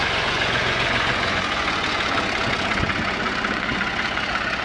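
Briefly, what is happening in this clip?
Farm tractor engine running with a steady low drone.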